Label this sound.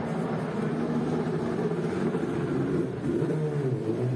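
motorcycle engine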